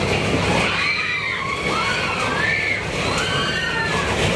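Several shrill wails in a row, each rising and falling in pitch, over the steady noisy rumble of a horror-train dark ride moving through its tunnel.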